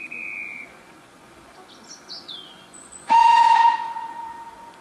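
LSWR S15 steam locomotive's whistle: one short, loud blast about three seconds in that tails off over about a second. A high, steady single-note whistle sounds briefly at the start, and birds chirp before the blast.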